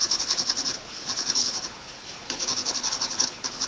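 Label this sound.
pencil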